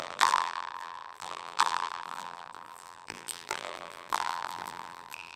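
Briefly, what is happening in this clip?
Frontenis rally.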